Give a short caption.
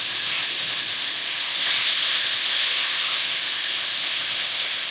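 Sardines shallow-frying in hot oil on a cast-iron tawa: a steady sizzle.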